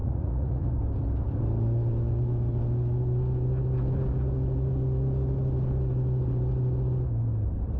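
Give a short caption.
Race buggy's Suzuki GSX-R600 motorcycle engine running hard at a fairly steady speed, its pitch dipping and picking up again a few times as the throttle is let off and reapplied.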